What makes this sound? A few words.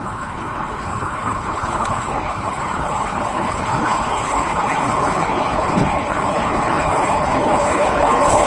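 commuter train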